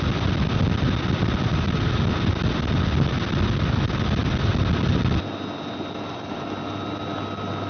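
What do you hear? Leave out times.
Twin-turbine UH-1Y Venom helicopter in flight, heard from inside the open cabin door: a loud, steady wash of rotor and engine noise with a constant high whine.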